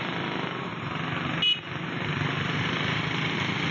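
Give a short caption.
Street traffic with motorcycle engines running close by, a steady loud noise.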